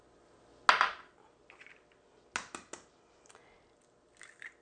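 Small glass prep bowls clinking as eggs are separated by hand: one sharp clink with a short ring about a second in, then a few lighter clicks and taps of glass and eggshell.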